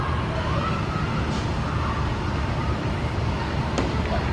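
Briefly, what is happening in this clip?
Steady low rumble of road traffic and idling vehicles.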